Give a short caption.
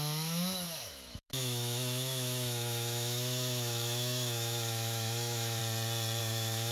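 Two-stroke chainsaw running at high throttle, cutting through a waterlogged fallen log at the waterline. Its pitch rises.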